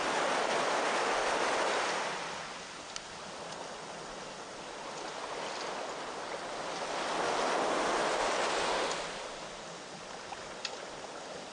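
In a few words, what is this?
ocean waves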